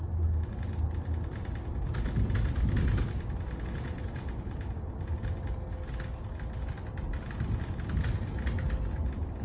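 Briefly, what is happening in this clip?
Interior ride noise of a Mercedes-Benz eCitaro G articulated electric bus under way: a steady low rumble from the tyres and road, with frequent rattles and knocks from the body.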